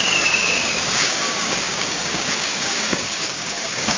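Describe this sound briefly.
Fireworks burning on a pyrotechnic figure: a steady hiss of spraying sparks.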